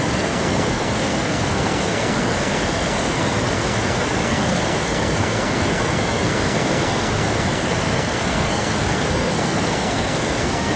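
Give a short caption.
Loud, steady rush of water pouring through the open crest gates of a dam spillway as floodwater is released from a full reservoir.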